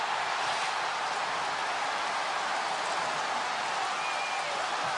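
Large stadium crowd cheering a touchdown, a steady, unbroken wall of voices.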